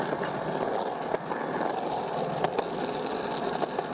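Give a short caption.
Skateboard wheels rolling over pavement in a steady rumbling hiss, broken by sharp clacks of the board's tail popping and wheels landing.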